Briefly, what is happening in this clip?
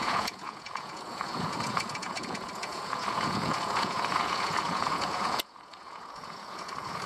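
Bicycle rolling downhill on paved road: a loud, even rushing of tyres and riding noise with scattered clicks and rattles.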